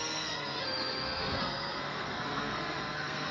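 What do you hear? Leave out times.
Electric motor and propeller of a Hubsan Spyhawk model plane whining in flight, heard through the onboard camera's microphone with wind rushing past. The pitch drops and rises several times as the motor speed changes.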